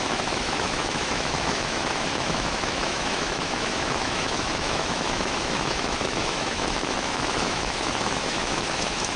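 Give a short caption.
Heavy rain falling steadily, an even hiss of countless drops that holds level throughout.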